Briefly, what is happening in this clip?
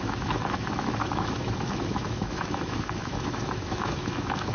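Macaroni pasta boiling in water in a stainless steel saucepan: a quiet, steady bubbling with frequent small irregular pops.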